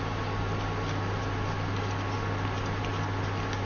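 Small hand screwdriver turning a screw into a printed plastic part: faint, irregular ticks and scrapes over a steady low hum.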